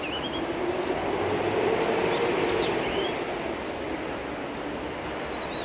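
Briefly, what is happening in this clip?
Outdoor ambience: birds chirping in two short spells over a steady background rumble.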